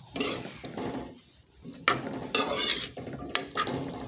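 A metal spoon stirs and scrapes noodles and chopped vegetables around a metal pot. There are several scraping strokes, the longest about two and a half seconds in, over a light sizzle of frying.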